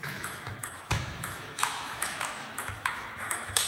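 Table tennis ball clicking off bats and table in a fast rally, about two to three hits a second, with a heavier thump about a second in.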